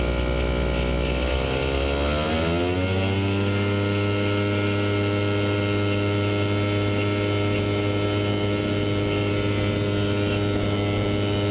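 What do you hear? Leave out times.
Falcon XP ultralight's engine and propeller running steadily at low power.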